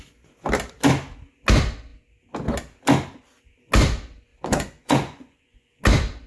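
Car door opened and shut about four times in a row, each time with a pair of light latch clicks as it opens and a solid thud as it closes. The door shuts on a newly fitted plastic door striker bolt bushing that has just been sprayed with silicone lubricant.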